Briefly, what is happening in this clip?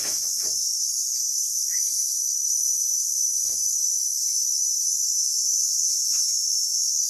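A steady, high-pitched chorus of insects.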